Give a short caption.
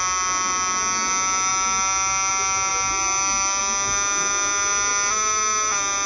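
Electrical coil whine from a Lawton pulse circuit driving a step-up transformer and bifilar chokes into a water cell: a steady buzzing tone with many overtones, its pitch stepping as the pulse train is adjusted.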